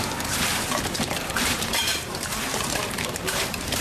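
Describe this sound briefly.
Sauce-coated fried chicken pieces stirred and tossed in a metal wok with a silicone spatula: a wet, sticky noise with many short clicks and scrapes of the spatula against the pan.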